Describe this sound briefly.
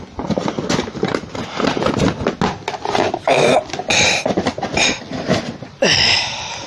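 Rustling, brushing and light knocks from plush toys and a paper prop being handled against carpet close to a phone microphone.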